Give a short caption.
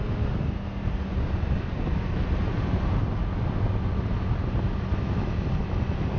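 Motorcycle engine running under way, heavily buffeted by wind on the microphone.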